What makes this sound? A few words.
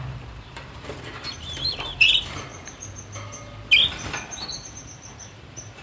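canary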